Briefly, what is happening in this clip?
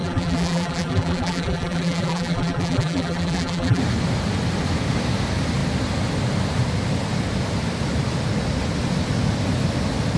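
Waterfalls and white-water rapids rushing through a rock canyon: a loud, even rush of water with no breaks.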